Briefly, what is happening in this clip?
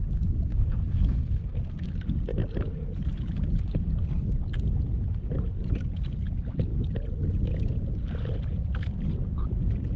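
Steady wind buffeting the microphone with water sloshing against a small wooden outrigger boat, and scattered light clicks and taps.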